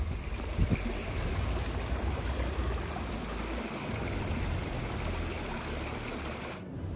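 Shallow mountain stream running over rocks in a steady rush. It cuts off abruptly about six and a half seconds in.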